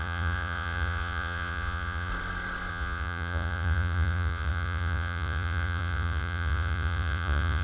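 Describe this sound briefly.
Top 80 two-stroke paramotor engine and propeller running steadily in flight.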